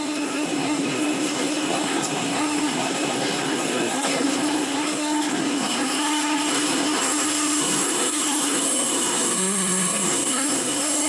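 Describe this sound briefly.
Brake lathe turning a brake drum while its cutting tool resurfaces the drum: a steady machine tone with a high scraping ring from the cut.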